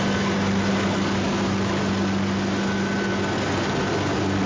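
Kubota rice combine harvester running steadily while cutting rice: a constant engine drone with a strong low hum over a broad, even rushing noise.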